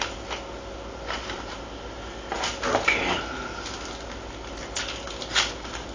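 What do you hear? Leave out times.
Small clear plastic parts bags being opened and handled, crinkling and rustling, with light clicks of the small parts inside.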